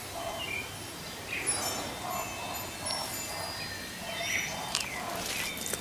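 Birds calling: a lower note repeated about twice a second, with short high whistles and curved chirps over it. A single click near the end.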